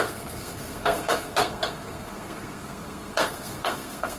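Chalk tapping on a blackboard as words are written: short sharp clicks in uneven clusters, with a pause of over a second in the middle.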